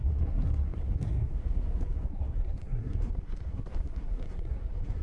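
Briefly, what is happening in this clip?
Scania Omniexpress coach's diesel engine and road noise heard from the driver's cab: a steady low running sound with a whine that rises and falls as the bus drives and turns.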